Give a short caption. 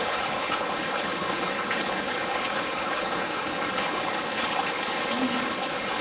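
Steady artificial rain falling and dripping onto metal and into standing water.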